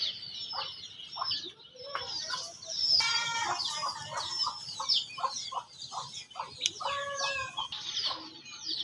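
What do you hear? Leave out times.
Small birds chirping in a rapid run of short, high, falling chirps.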